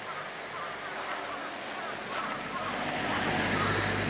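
A shallow mountain stream rushing over rocks in a steady wash, with a low rumble swelling about three seconds in.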